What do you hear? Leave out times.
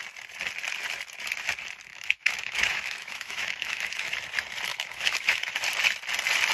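Clear plastic bag crinkling and crackling as it is handled.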